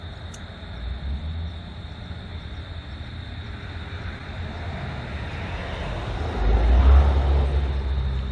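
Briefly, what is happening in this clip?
Outdoor ambience.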